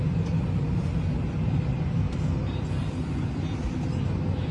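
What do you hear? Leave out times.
Steady low hum of an airliner cabin, with a faint steady tone above it and a few light knocks.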